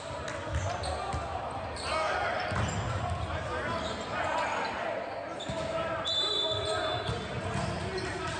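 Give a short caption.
Indoor volleyball rallies in an echoing gym: players shout and call to each other, the ball is struck with sharp smacks, and sneakers give short high squeaks on the hardwood court.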